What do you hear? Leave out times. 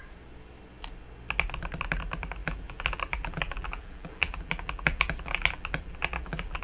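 Mechanical keyboard typing on a Tom 680 with lubed Glorious Lynx linear switches, a taped PCB and PE foam in the case.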